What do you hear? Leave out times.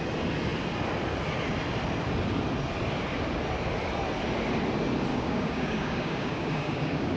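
Jet engines of a twin-engine Airbus A320-family airliner at takeoff power, running loud and steady through the takeoff roll and climb-out, with a whining fan tone.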